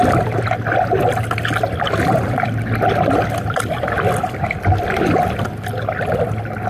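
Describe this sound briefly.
Kayak paddling: a double-bladed paddle dipping into the water on alternate sides, with splashing and dripping from the blades.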